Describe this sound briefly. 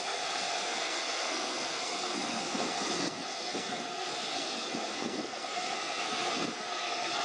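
Virgin Atlantic Airbus A330-300's Rolls-Royce Trent 700 turbofans running at low taxi thrust as the airliner taxis on the runway. The sound is a steady jet whine and rush.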